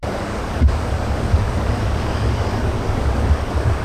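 Outdoor ambience with wind buffeting the microphone: a steady hiss over an uneven low rumble, with one brief thump about a second in.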